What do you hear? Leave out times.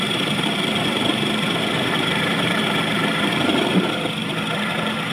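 Mini metal lathe running.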